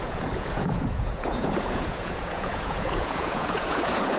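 Rushing water of a river rapid around an inflatable raft, with a few splashes and knocks; the sharpest knock comes about a second in. The water noise builds slightly toward the end.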